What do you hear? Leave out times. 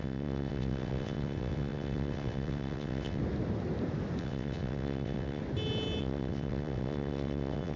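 Motorcycle riding along a road: a steady rush of wind and engine noise.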